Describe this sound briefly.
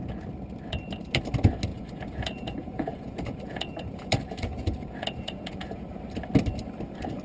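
Small open boat rocking at sea: a steady, muffled low wash of water against the hull, with irregular sharp knocks and clicks from the boat and fishing gear.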